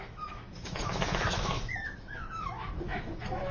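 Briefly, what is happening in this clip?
Dog whining in short high cries that slide down in pitch.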